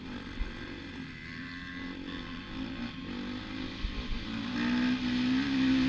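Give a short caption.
Dirt bike engine running under throttle, revving up and down as the rider works along the track.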